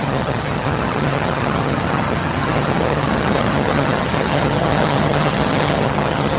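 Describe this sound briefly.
Steady rush of wind and waves on an open shore, with wind buffeting the microphone.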